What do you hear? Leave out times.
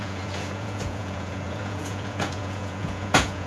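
A steady low mechanical hum, with scattered soft clicks and smacks of someone eating grilled pork belly with the hands and chewing.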